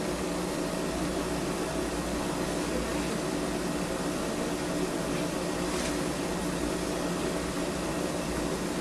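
Steady background hum with an even hiss, holding level throughout with no distinct events.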